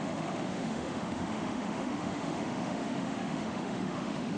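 Small four-stroke engines of micro sprint racing karts running at speed on the track, a loud, steady mix of engine noise.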